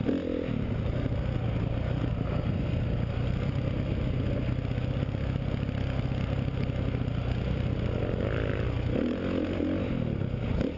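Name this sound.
dirt bike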